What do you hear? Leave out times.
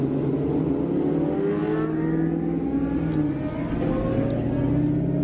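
High-performance car engines idling and revving in traffic.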